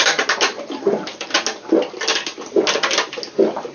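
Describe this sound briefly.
Two people chugging water from plastic bottles.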